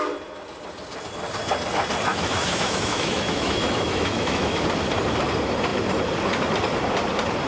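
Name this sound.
steam locomotive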